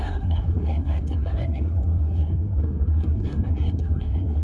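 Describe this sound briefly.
A woman talking inside a car, over a loud, steady low rumble of road and engine noise in the cabin.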